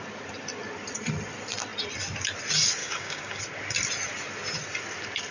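Boiled potato being mashed by hand in a stainless-steel bowl: faint, irregular squelching with light clicks of fingers against the steel, and one sharper click near the end.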